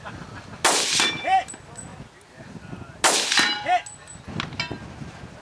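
Two rifle shots about two and a half seconds apart. Each is followed under a second later by the clang and ring of a distant steel target being hit. Fainter shots follow near the end.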